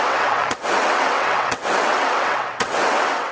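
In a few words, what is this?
pistol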